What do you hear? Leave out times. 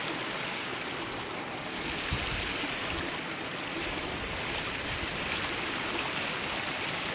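Bread dough sizzling as it fries in hot oil in a cast-iron pan over a wood fire.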